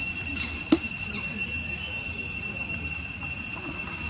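Steady high-pitched drone of insects, with a single sharp click about a second in.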